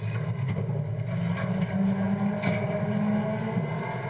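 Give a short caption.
Scorpion automated side-loader refuse truck running through its dump-and-pack cycle: a steady engine hum that rises in pitch and eases back. Several sharp knocks and clatters come from the metal hopper as trash lands and is packed.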